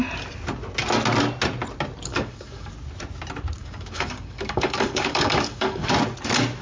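Irregular metal clicks and knocks of a PC power supply unit being shifted and seated against a steel tower case, the loudest knock near the end.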